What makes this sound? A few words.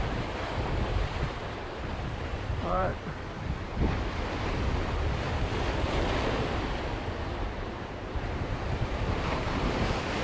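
ocean waves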